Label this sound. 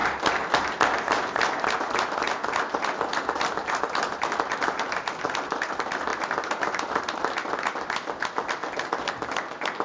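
applause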